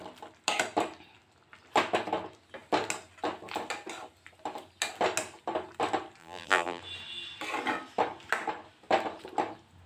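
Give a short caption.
A metal ladle scraping and knocking against a wok, many times in quick succession while chicken curry is stirred.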